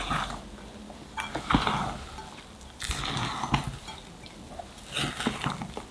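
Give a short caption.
A spatula folding sifted flour into whipped egg foam in a glass bowl for sponge batter.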